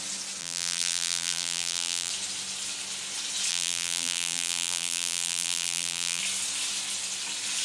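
Besan (gram-flour) koftas frying in hot oil: a steady, loud sizzle of bubbling oil.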